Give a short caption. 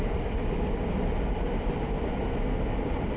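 Steady low rumbling background noise with a faint even hum, unchanging throughout.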